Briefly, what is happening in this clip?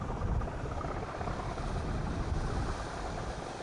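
Distant Class 37 diesel locomotive on a railhead treatment train.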